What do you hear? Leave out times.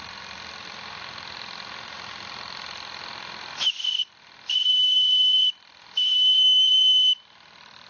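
Graham TVR1A two-cylinder model steam engine running steadily on steam.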